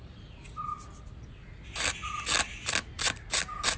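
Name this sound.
plastic cup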